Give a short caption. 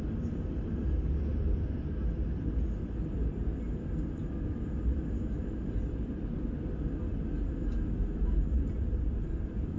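Steady low rumble of an Airbus A320 heard from inside the cabin while it moves on the ground.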